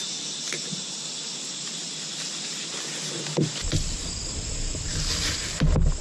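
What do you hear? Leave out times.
Steady high buzzing of forest insects, with scattered small cracks as bark is peeled off a branch by hand.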